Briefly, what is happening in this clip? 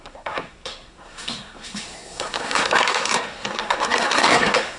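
Small plastic toy figures being pulled out of a clear, thin rigid plastic blister tray.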